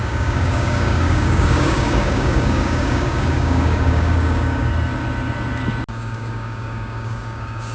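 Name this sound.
hum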